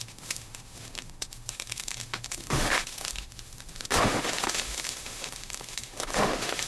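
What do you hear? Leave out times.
Blocks of magnesium carbonate gym chalk snapped and crushed by hand, close up: many quick, crisp cracks and crumbling crunches.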